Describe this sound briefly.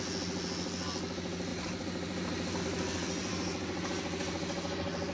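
Handheld grinder fitted with a sanding disc running steadily as it is worked over the friction faces of brake pads.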